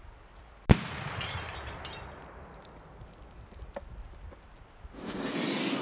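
A single sharp shot about half a second in at a toilet set up as a target, followed by the clinks of breaking pieces.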